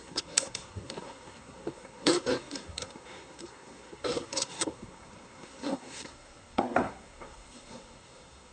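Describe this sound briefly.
Handling of an aluminium square-tube frame and metal corner blocks on a wooden workbench.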